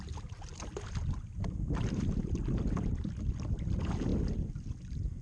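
Water splashing and sloshing at the side of a kayak as a redfish is let go over the side, with wind buffeting the microphone. It is busiest and loudest in the middle of the stretch.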